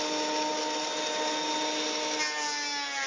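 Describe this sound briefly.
Benchtop thickness planer running, its motor giving a steady high whine over the cutterhead noise.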